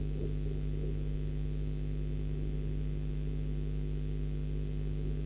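Steady electrical hum from a nest-box webcam's audio line: a low buzz made of several fixed tones, with faint crackle over it and no bird calls.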